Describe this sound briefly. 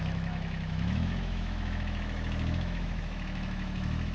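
Kubota compact tractor's diesel engine running as it pulls a small trailer. The engine note dips and rises again several times as the speed changes.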